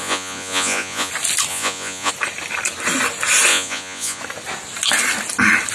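Close-up chewing and lip-smacking of a man eating rice with fried chicken intestine and pork fat by hand, in a run of short wet clicks. There is one louder knock about three-quarters of the way through.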